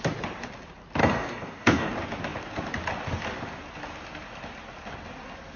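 Road and wind noise from a moving vehicle, with several uneven thumps against the microphone, the loudest about one and one and a half seconds in.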